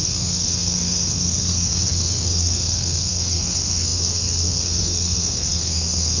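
A steady, high-pitched chorus of insects droning without a break, over a low steady hum.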